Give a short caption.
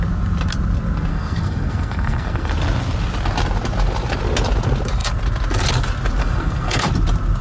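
BMW X5 E53's engine idling steadily, heard from inside the cabin.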